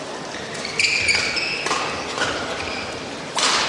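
Badminton doubles rally: rackets hitting the shuttlecock with sharp knocks, and players' shoes squeaking on the court mat, over a steady crowd murmur in a large arena. The play picks up about a second in, and there is a louder hit near the end.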